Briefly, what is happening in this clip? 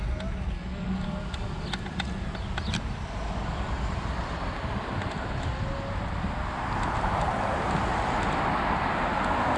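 Wind buffeting the microphone and road rumble while riding a scooter along a city street, with scattered clicks throughout. Car traffic passes.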